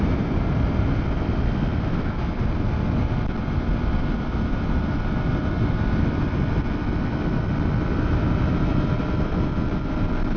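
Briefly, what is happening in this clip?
Yamaha MT-03 parallel-twin engine running at speed under heavy wind rush on the rider's microphone.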